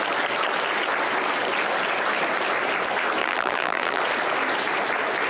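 A large audience applauding, many hands clapping in a steady, dense patter that tapers just after the end.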